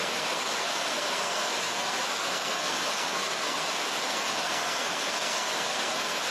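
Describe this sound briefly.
Waterfall: the steady rush of falling water, even throughout.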